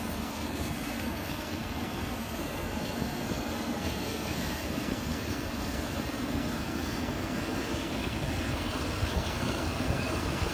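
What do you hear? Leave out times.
Diesel-hauled passenger train moving off from a station and gathering speed, heard from a carriage window: a steady rumble of the coaches and wheels on the rails that grows gradually louder.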